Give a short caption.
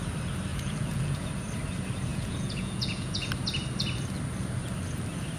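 Distant Air Tractor AT-802A turboprop on approach, a faint steady low drone.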